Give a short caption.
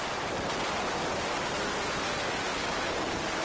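Rotax DD2 kart's 125 cc two-stroke engine running on track, its pitch rising and falling again and again as it speeds up and slows, under heavy wind noise on the microphone.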